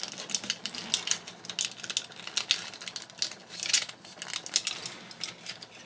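Irregular light clicks and rattles of plastic parts as hands work the joints and panels of a Takara Tomy Masterpiece MP-47 Hound Transformers figure during transformation.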